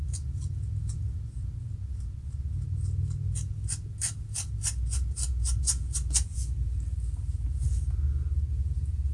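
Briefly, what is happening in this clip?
A fine-toothed metal comb scraping over the scalp between locs in runs of quick short strokes, lifting dandruff flakes. A steady low hum runs underneath.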